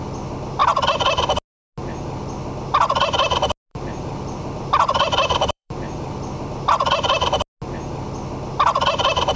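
A turkey-like gobble, a fast rattling call under a second long, repeated five times as an identical loop with short silent gaps between. A steady low hum fills the second before each gobble.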